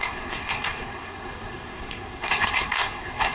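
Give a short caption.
A 3x3 Rubik's cube being turned fast by hand: bursts of rapid plastic clicks as the layers snap round, broken by short pauses. A steady faint hum runs underneath.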